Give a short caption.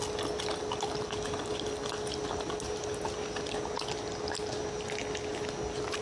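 Dog eating soft noodle food from a wooden bowl: scattered small wet clicks of chewing and licking. A steady faint hum runs underneath.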